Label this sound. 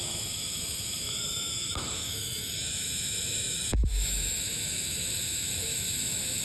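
welding arc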